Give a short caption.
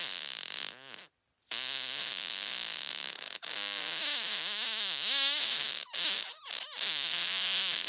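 Human farts, a string of long, rasping ones in quick succession with short breaks between them, wavering up and down in pitch, ending in a few shorter bursts.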